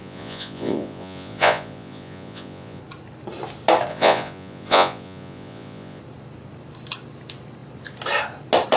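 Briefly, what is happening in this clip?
Metal pliers clinking and scraping against a ceramic cup as the stars and composition of a fireworks aerial shell are picked out into it: irregular sharp clicks.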